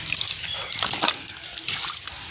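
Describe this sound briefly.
Wet slaps, splashes and drips as live fish are worked out of a wet cast net in the mud and dropped into a plastic bucket, with the fish flapping; short sharp slaps come at irregular intervals.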